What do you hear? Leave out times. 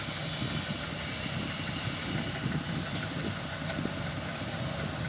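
Kubota DC-70 rice combine harvester's diesel engine running steadily as the crawler machine drives and turns.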